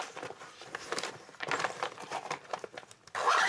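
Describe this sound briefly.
Paper books and loose pages being handled: irregular rustling, sliding and scraping.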